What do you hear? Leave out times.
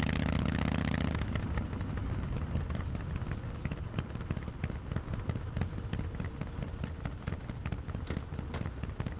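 Harley-Davidson Forty-Eight's air-cooled Sportster V-twin, through loud Vance & Hines exhausts, running at a steady speed with no rise or fall in pitch.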